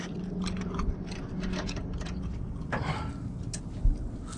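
Wrench working on the steel leveling-valve linkage of a truck's air suspension: a string of small metal clicks and taps over a steady low hum, with a dull thump about four seconds in and a sharper knock near the end.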